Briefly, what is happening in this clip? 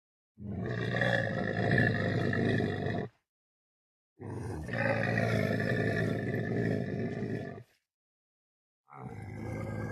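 Camel grunting.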